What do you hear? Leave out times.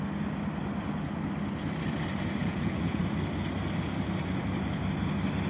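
Norfolk Southern diesel locomotives running, a steady engine drone with a low hum.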